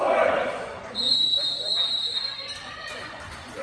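A referee's whistle blown once, a steady high blast held for about a second and a half, after a moment of voices in the gym.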